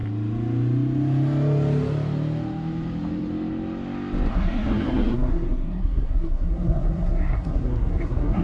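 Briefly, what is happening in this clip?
Honda S2000's four-cylinder VTEC engine pulling hard, its note climbing steadily in pitch.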